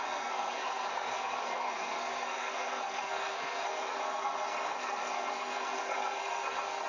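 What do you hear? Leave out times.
Simulated P-51 Mustang piston-engine sound from an RC model's ShockWave sound module, played loud through two small 4-inch speakers inside the airframe. It runs steadily without revving up or down, harsh and thin with no deep bass.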